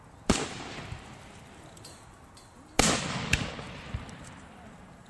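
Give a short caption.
Aerial firework shells bursting at close range.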